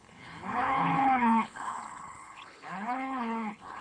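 Cattle mooing twice, from cow-calf pairs being driven: a long call that rises and falls in pitch about half a second in, then a shorter, quieter one near the end.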